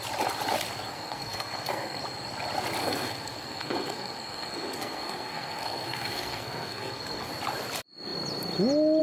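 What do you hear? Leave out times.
Water sloshing and splashing as a person wades and works in shallow muddy floodwater.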